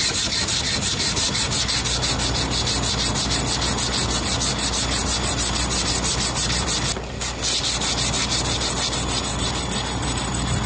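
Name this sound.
scrubbing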